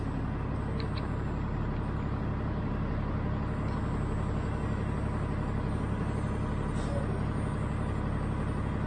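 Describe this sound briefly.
Steady hum of a city bus heard from inside the cabin while the bus is nearly stopped.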